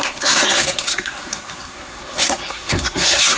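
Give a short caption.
Scattered soft crunches and rustles at an uneven pace from someone moving through a cluttered room.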